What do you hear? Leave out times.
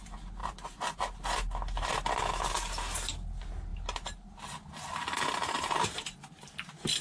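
Snap-off craft knife scoring and slicing through a foam glider wing in small shallow strokes.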